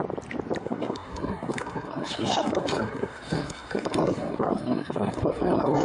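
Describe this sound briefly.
Shallow seawater sloshing and splashing over sand, with wind on the microphone; many small irregular splashes and clicks throughout.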